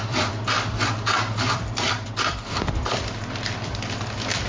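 Wooden spoon stirring breadcrumbs and dry spices in a glass dish: a dry, gritty scraping of about three strokes a second that stops about halfway through.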